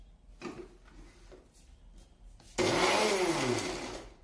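Electric mixer grinder with a small steel chutney jar grinding a wet green chutney paste. A few light knocks as the jar is seated on the base, then the motor starts loud and sudden about three seconds in, runs for about a second and a half with its pitch wavering under the load, stops briefly and starts again at the very end.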